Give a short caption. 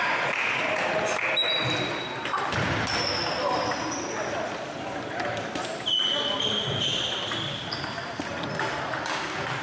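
Table tennis balls clicking off tables and bats at many tables at once in a large, echoing sports hall, over a background of voices. Short high-pitched squeaks and pings come and go through the rally noise.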